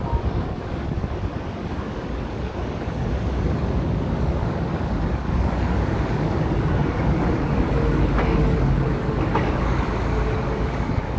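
City street traffic noise: a steady rumble of passing vehicles, swelling in the second half as something heavier goes by.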